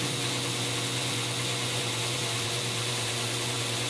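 2x72 belt grinder running free with nothing pressed against the belt: a steady motor hum under an even belt hiss.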